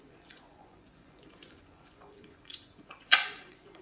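Tasting a blended fruit smoothie from the blender jug with a spoon: faint small mouth and spoon sounds, then two short noisy sounds near the end. The second is a sudden sharp sound about three seconds in and is the loudest.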